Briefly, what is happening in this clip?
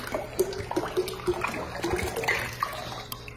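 Liquid glugging and gurgling out of an upturned glass bottle into a glass pitcher, in an uneven run of gulps.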